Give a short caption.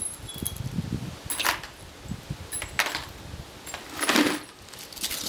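Steel pallet nails and a nail-pulling bar clinking and knocking on concrete as nails are pried out and loose nails are gathered up by hand: a run of irregular sharp metallic clicks with duller handling knocks in between.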